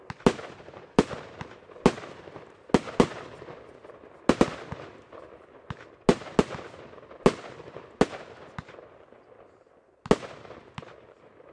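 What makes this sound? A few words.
fireworks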